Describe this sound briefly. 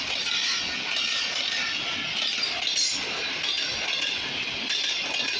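Pakistan Railways passenger coaches passing close by at speed: a steady loud rush of wheels on the rails, broken by many short sharp clicks.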